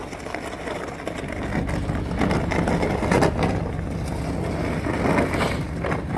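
A snow shovel scraping and pushing snow along a paved driveway, in irregular strokes that grow louder about one and a half seconds in.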